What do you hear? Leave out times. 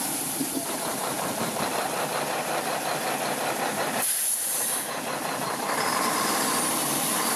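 Diesel engine of a 2005 Mack CX612 day cab tractor running.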